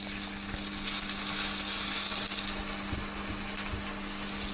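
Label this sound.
frying food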